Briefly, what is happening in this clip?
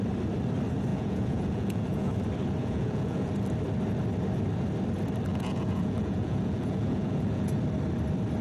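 Cabin noise of an Embraer 175 taxiing after landing: a steady, even rumble from its turbofan engines at low taxi power with a constant hum running through it.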